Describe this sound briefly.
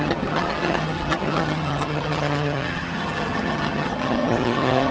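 Lotus Exige race car's engine heard from inside the cockpit at full throttle, revving up through the gears: the pitch climbs steadily, drops sharply at each upshift.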